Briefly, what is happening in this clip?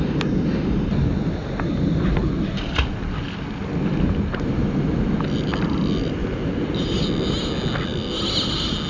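Wind buffeting the microphone: a steady, fluctuating low rumble with a few faint clicks.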